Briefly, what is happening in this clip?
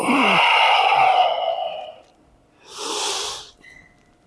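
A man breathing hard from weightlifting exertion.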